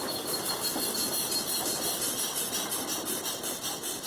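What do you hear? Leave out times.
Paddle steamer passing close at speed.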